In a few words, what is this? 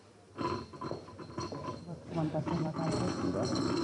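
voices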